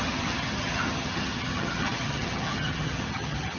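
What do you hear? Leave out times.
Freight train of flat wagons loaded with pipes rolling past, its steel wheels on the rails making a steady, continuous rumble.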